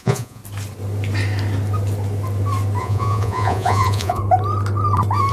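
Poodle puppies whimpering in a run of short, high squeaky cries, starting about one and a half seconds in.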